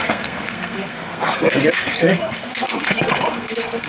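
A few sharp clicks and clacks: lead dive weights and the metal buckle of a nylon weight belt knocking on a concrete floor as the belt is laid down among the weights.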